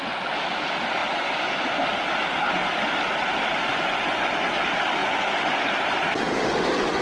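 Steady rushing noise of flowing river water, stepping up abruptly louder about six seconds in.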